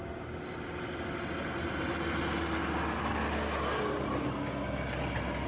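A motor vehicle passing close by: its noise swells to a peak about three and a half seconds in and falls away with a dropping pitch, over a steady low engine hum.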